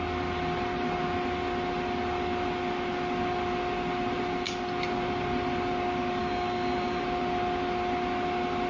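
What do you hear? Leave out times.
A steady background hum runs throughout.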